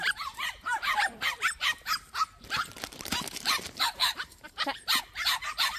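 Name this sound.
puppy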